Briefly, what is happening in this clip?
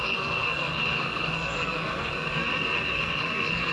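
Freight train of black tank cars rolling steadily past, heard as played back through a laptop's speakers and re-recorded, with a constant high whine over the rolling noise.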